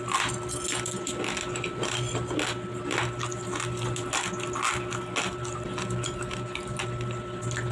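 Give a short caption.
Raw long-grain basmati rice being crunched between the teeth: rapid, irregular sharp cracks as the dry grains break. A faint steady hum runs underneath.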